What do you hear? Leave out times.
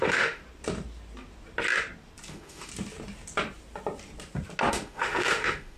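Bundles of braiding hair wound on small wooden sticks clattering and rustling as handfuls are put into a plastic bowl: about six short clatters with quiet gaps between them.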